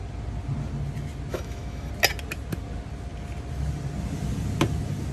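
A few sharp clicks and taps of a vinyl figure and other small items being set down on a plastic folding table, the loudest about two seconds in, over a steady low rumble.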